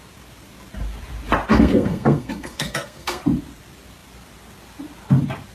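A cat leaping up and scrabbling at a wooden door frame: a run of thumps, knocks and claw scrapes over about two seconds, then a few more knocks near the end.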